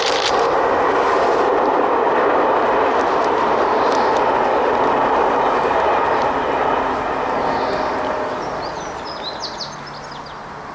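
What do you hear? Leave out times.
ZSSK class 751 'Bardotka' diesel locomotive, a six-cylinder diesel, running as it hauls its train.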